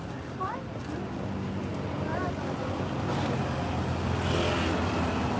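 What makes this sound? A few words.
background chatter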